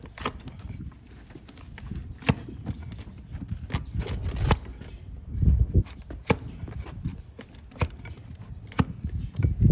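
A flat hoof-trimming blade paring a donkey's hoof held on a wooden stool: a run of sharp, irregular scraping cuts and cracks as slivers of horn come off, with a couple of heavier low thumps about five and a half seconds in and near the end.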